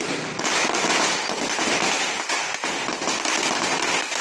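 Firecrackers going off on the ground in a rapid, continuous run of sharp pops and crackles.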